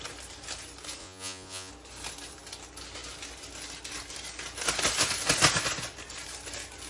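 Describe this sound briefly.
Plastic packaging crinkling and rustling as it is handled.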